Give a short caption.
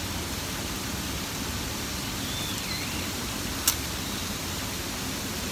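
Steady hiss of light rain, with forest birds calling over it.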